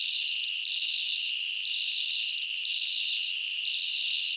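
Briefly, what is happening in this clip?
Steady insect chorus: a continuous high-pitched trilling with a regular pulsing beat, unchanging throughout.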